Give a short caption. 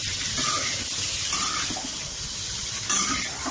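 Boiled potato chunks frying in hot mustard oil in a metal kadhai, sizzling steadily, while a metal spatula scrapes and turns them against the pan.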